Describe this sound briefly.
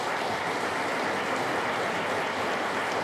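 Concert audience applauding.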